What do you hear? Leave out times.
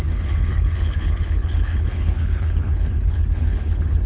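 Steady low rumble of a ship's engines and machinery carried through the hull to the bridge, with a faint steady hum over it.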